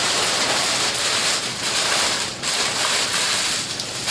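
A plastic bag rustling and crinkling as it is handled, with irregular bursts of crackle.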